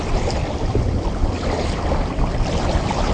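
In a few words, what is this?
waves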